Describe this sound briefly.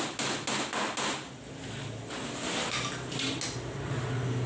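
Hammer driving nails into a wooden cage frame.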